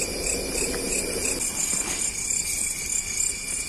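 Night-field crickets chirping in a steady high pulse, about four chirps a second, over a continuous insect trill. A low rustle of movement through grass fades out about one and a half seconds in.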